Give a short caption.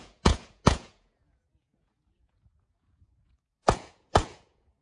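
Pistol shots fired in quick succession, about eleven, in tight groups of two and three with short pauses between the groups.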